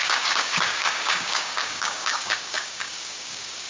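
Sparse applause from a small audience, a few people clapping at about four claps a second, dying away about three seconds in.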